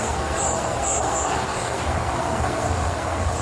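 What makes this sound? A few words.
chirps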